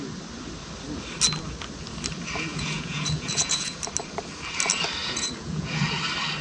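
Small spinning reel, a Bullzen Blackout 800, being cranked: a quick clicking rattle as line is wound in. It starts about a second in and continues with handling noise.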